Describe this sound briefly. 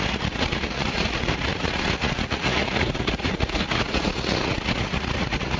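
Kawasaki Z900 motorcycle under way: its inline-four engine running steadily under a constant rush of wind on the microphone.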